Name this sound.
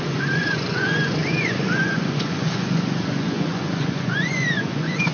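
monkey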